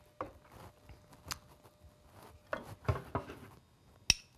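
Spoons scraping and knocking against a pot and a small bowl while rice pudding is dished up, a few soft knocks, then one sharp ringing clink of a metal spoon on the bowl near the end.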